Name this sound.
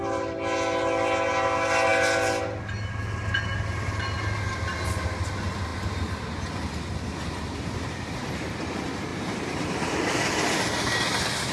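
freight train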